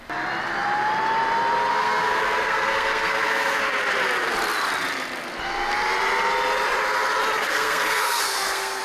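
High-pitched electric motor whine from a 1993 Kawasaki KX250 converted to electric drive with a QS138 hub-style motor, rising in pitch as the bike accelerates in first gear. The pitch sags about halfway through and climbs again, then levels off near the end, over tyre and wind noise.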